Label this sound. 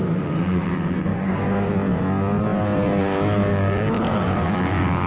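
motorcycles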